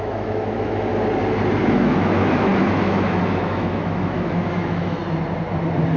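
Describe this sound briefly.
InterCity 125 High Speed Train pulling into a station platform.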